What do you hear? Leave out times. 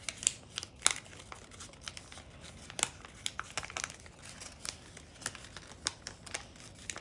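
Square of origami paper being folded and creased by hand: irregular crinkling and rustling, with occasional sharper crackles as folds are pressed flat.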